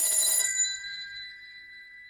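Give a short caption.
Vintage rotary telephone's bell ringing.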